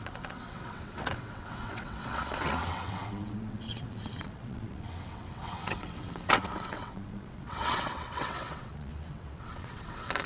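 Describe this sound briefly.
Electric RC rock crawler's motor and gear reduction drivetrain whining as it crawls over rocks, the pitch rising and falling with the throttle. Tyres scrape on stone and the chassis knocks against the rocks.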